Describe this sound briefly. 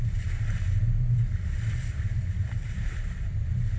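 Wind buffeting the microphone over the rush and splash of waves along a sailboat's hull under way.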